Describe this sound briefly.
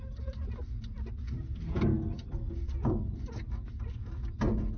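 Newborn puppies nursing.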